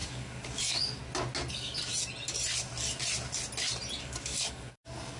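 Spatula scraping and stirring semolina (sooji) as it roasts in ghee in a metal kadhai, with irregular scrapes about every half second to a second. The sound cuts out briefly about four and a half seconds in.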